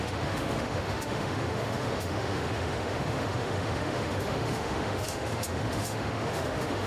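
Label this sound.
rushing water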